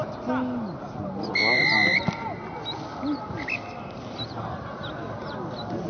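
A referee's whistle: one short, steady blast about one and a half seconds in, stopping play after a tackle, over players' shouts and voices.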